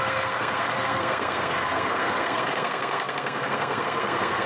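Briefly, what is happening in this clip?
Bridgeport milling machine's end mill cutting a slot into a metal block, taking about thirty thousandths per pass.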